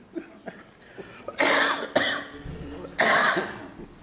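A person coughing twice, two loud coughs about a second and a half apart.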